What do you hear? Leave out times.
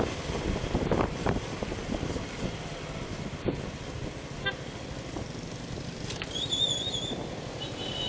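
Motorcycle riding along a road: wind rushing over the mounted camera and the engine's steady low hum.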